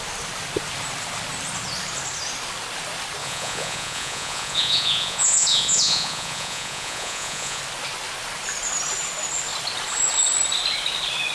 Carennac - Oiseaux de la Dordogne
A la sortie de Carennac, le long d'un petit bras de la Dordogne, les oiseaux dans la forêt
Zoom H5 + XYH-5